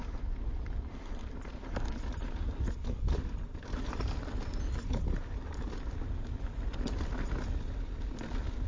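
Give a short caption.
Mountain bike rolling over a rough, rocky dirt trail: a steady low rumble of wind and trail noise on the action camera's microphone, with frequent clicks and rattles from the bike and stones under the tyres.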